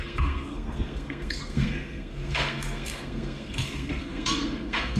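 Metal fork clinking and scraping against a ceramic dinner plate as food is picked up, several separate clicks spread through.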